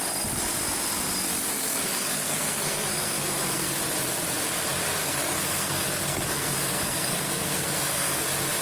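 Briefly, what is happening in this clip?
DJI T40 agricultural drone's rotors running at full power on takeoff with a load of fertilizer: a loud, powerful whirring with a low hum that shifts a little in pitch.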